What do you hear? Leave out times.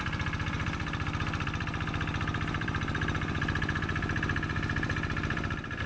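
Single-cylinder Kubota diesel engine of a Quick G1000 Boxer hand tractor running steadily under load while it levels a flooded rice paddy.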